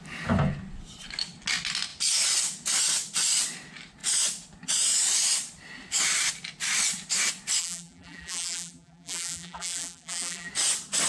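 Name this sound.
aerosol can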